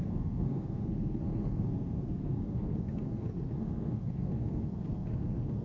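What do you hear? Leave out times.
Steady cabin noise inside an Airbus A330-200 in flight: jet engine and airflow noise heard as an even low rumble that does not change.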